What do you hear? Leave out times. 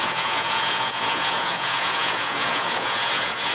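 Diesel railcar running through a tunnel: a loud, steady rush of wheels on rail and air in the confined bore, with a low steady engine hum underneath.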